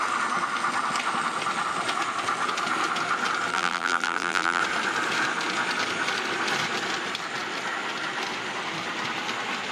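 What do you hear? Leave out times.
Model railway trains running on the layout's track.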